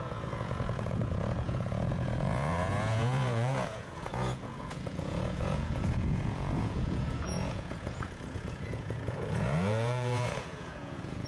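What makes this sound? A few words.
motorcycle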